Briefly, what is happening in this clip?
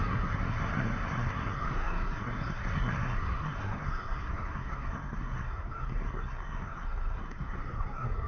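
Motorcycle engine running steadily while riding, picked up by an action camera mounted on the bike, under a steady rush of noise.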